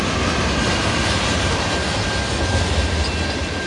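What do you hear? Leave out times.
Freight cars of a CN freight train rumbling past a grade crossing, wheels clicking over the rail joints.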